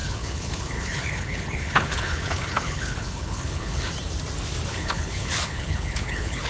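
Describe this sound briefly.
Intermittent scratchy rustling with a few sharp clicks or knocks, over a steady low rumble.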